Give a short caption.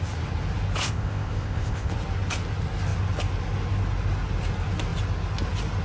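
Scattered short clicks and rustles of waxing strips being pressed, rubbed onto an arm and handled, with wooden spatulas at the wax pot, over a steady low room hum.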